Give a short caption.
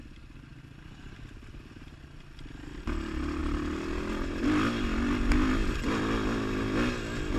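Beta 450 RR single-cylinder four-stroke dual-sport motorcycle engine running at low speed.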